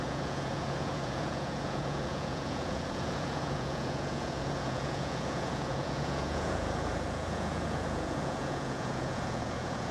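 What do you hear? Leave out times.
Jabiru 430 light aircraft's six-cylinder engine and propeller droning steadily in the cockpit over a loud rush of airflow, on final approach to land.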